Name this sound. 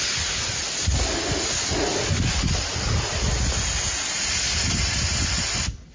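spray gun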